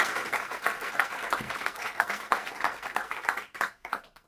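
Audience applauding, dying away into a few last scattered claps about four seconds in.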